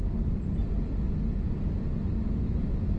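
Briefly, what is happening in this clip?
Steady low rumble of an Airbus A321neo's cabin, engine and airframe noise heard from a window seat on the ground before takeoff, holding an even level with no spool-up.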